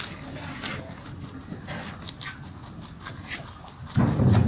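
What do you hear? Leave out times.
A group of rabbits chewing and pulling at fresh grass and hay: a steady run of small crisp clicks and rustles.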